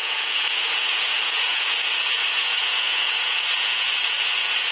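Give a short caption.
Homemade bandsaw sawmill sawing lengthwise through a log: a steady, unbroken sawing noise from the blade cutting wood, with the mill's small engine running under it.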